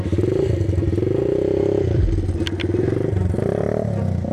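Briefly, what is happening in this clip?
125 cc pit bike engine running and revving up and down, heard up close.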